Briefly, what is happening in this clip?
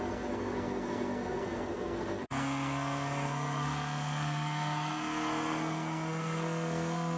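Ford Pinto 2.1-litre single-overhead-cam four-cylinder engine with twin Weber carburettors running on an engine dyno, first holding a steady speed.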